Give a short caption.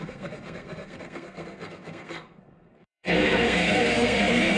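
Green Scotch-Brite scuff pad rubbed by hand over the painted sheet metal of a Nissan S14's engine bay, a steady scratchy rubbing that scuffs the paint ready for primer.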